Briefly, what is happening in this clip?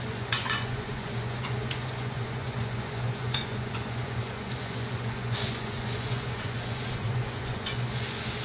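Food sizzling on a teppanyaki steel griddle, with frequent sharp clicks and scrapes of metal spatulas on the plate, over a steady low hum.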